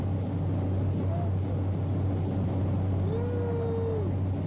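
Small propeller plane's engine and propeller droning steadily, heard loud from inside the cabin in flight, with a strong low hum.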